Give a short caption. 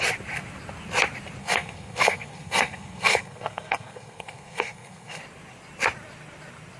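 Kitchen knife chopping on a thick round wooden chopping board.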